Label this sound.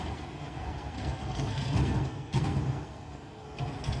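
garbage truck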